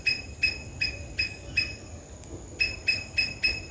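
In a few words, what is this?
animal call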